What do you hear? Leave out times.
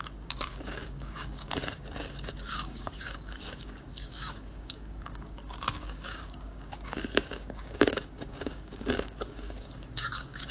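Someone biting and chewing freezer frost in close-up: crisp, irregular crunches throughout.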